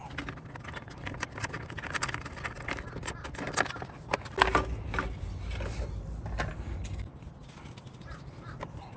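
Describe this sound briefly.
Hand-handling noise from servicing a mini tiller's air cleaner.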